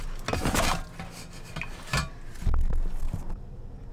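Super noisy handling clatter and clinking, with a heavy low thump a little under three seconds in.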